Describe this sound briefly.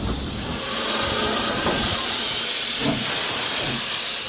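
Steam locomotive moving slowly alongside the platform.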